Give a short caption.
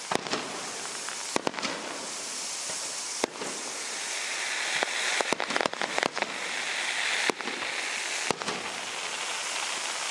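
Fireworks display: an irregular run of sharp bangs from bursting shells, some in quick clusters, with longer noisy stretches between them.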